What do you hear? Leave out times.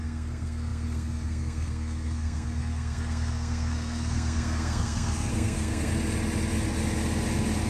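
Tractor-powered thresher running steadily while threshing chickpea plants.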